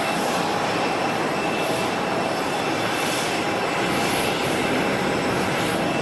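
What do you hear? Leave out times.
Jet aircraft on an airport ramp: a steady engine whine over a hissing rush.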